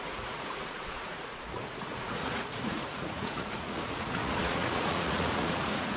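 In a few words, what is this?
sea waves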